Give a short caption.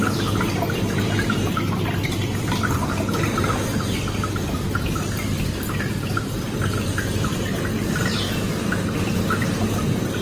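Turtle tank filter outflow trickling and dripping into the water, over a steady low hum.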